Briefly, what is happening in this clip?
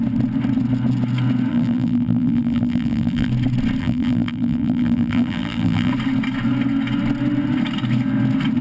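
Citroën SM rally car's Maserati V6 running hard under load, heard from inside the cabin.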